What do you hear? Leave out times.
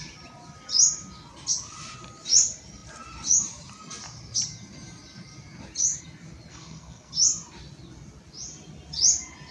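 A bird chirping repeatedly in the background.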